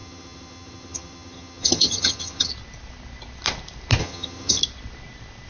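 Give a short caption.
Plastic Lego bricks clicking as they are pressed together and handled.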